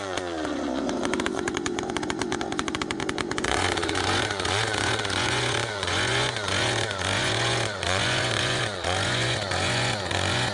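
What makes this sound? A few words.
earth auger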